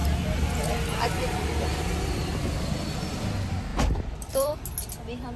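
Low, steady rumble of a moving car heard from inside the cabin, with a single sharp thump about four seconds in.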